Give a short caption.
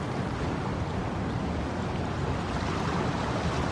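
Stream water flowing in a steady, even rush.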